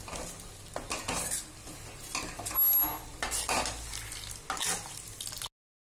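Steel ladle stirring just-added rock salt into simmering sambar in a stainless steel kadai, with irregular clinks and scrapes of metal against the pan, the loudest a little under 2.5 and 3.5 seconds in. The sound cuts off abruptly near the end.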